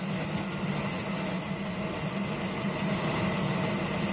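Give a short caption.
The jet engines of a radio-controlled model A-10 running on the ground.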